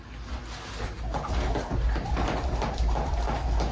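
Jump rope being skipped on a carpeted floor: a steady rhythm of soft thuds from the feet and rope landing, faint at first and settling into an even beat about a second in.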